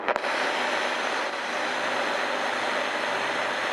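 National RX-F3 radio cassette recorder tuned off-station: a few sharp clicks about a third of a second in, then steady radio static hiss from its speakers, with no broadcast coming through.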